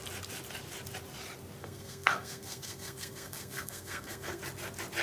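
Knife trimming fat and silver skin off a raw flank steak in rapid short strokes, the blade rasping through the meat and against a wooden cutting board. A sharp click a little past two seconds in, and a louder rasp near the end.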